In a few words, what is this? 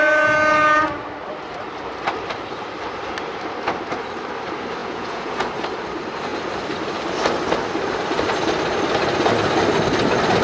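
diesel train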